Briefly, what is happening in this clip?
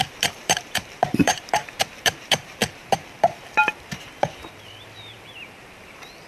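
Wooden pestle pounding in a metal bowl.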